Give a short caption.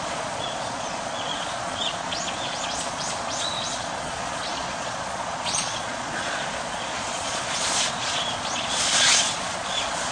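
Small birds chirping in quick repeated calls over a steady outdoor background hiss.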